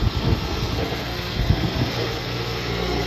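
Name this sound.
tractor engine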